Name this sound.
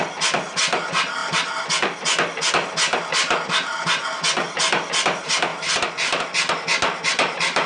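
forging hammer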